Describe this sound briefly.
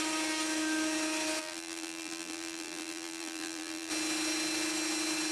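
Table-mounted wood router switched on, spinning up to a steady high whine, and running while the edge of a wooden board is routed to a bevel, with two stretches of cutting.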